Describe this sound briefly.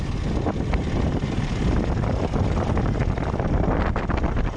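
Wind buffeting the phone's microphone: an irregular low rumble with gusts.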